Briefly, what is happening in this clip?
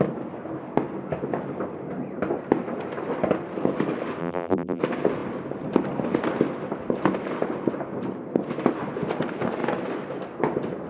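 Many fireworks going off all across a city at once.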